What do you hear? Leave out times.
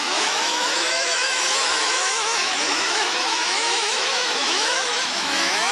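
Several 1/8-scale nitro RC buggies' small glow engines running together on track, with overlapping whines that keep rising and falling as each car revs up and backs off.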